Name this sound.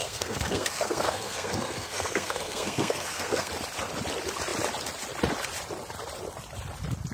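water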